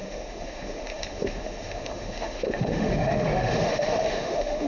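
Underwater recording: a steady muffled rush of water, swelling louder from about two and a half seconds in, with a couple of faint knocks.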